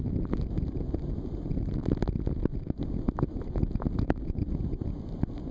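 Steady loud rush of a canyon waterfall's water and spray, with wind buffeting the microphone and scattered short clicks.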